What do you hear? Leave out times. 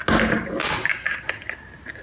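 Brass ball float valve parts and a metal spanner being handled, with a run of sharp metallic clicks and knocks as the valve is taken apart.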